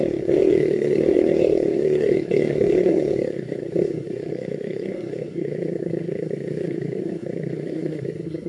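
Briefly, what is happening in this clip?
Motorcycle engine running on an off-road climb, rising and falling with the throttle.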